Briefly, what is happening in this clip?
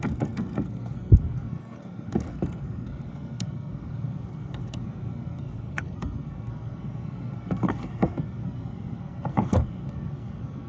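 Truck windscreen wiper arm being worked on its pivot shaft.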